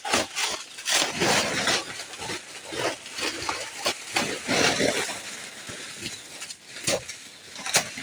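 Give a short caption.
Irregular swishing chops and rustling as a razor-sharp hand-held bladed tool (a 'penado') slashes through brush and vegetation. The strokes come unevenly, some sharp and loud, with crunching and rustling of cut plants between them.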